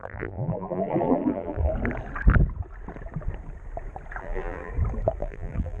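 Water sloshing and splashing against an action camera held at the water's surface while swimming. The sound is dull and muffled, with irregular knocks and thumps.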